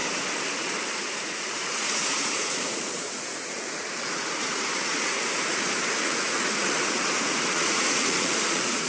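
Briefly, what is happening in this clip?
Surf breaking on a beach.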